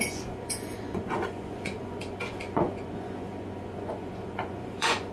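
A fork clinking and scraping against a mug and a measuring jug as beaten egg is scraped out and whisked into milk: a few scattered light taps, with one sharper click near the end.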